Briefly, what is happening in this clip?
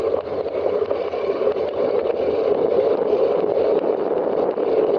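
Steady rushing noise of a moving bicycle heard from a bike-mounted camera: wind on the microphone and tyres rolling on asphalt, growing gradually louder, with faint light rattles.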